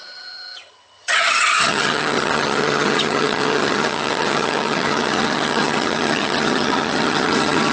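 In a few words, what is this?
motorcycle engine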